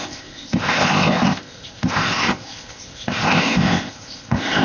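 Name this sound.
spoon scraping frost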